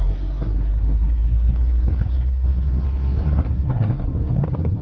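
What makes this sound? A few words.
vehicle wind noise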